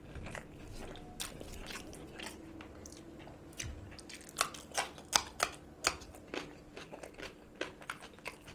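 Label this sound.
chewing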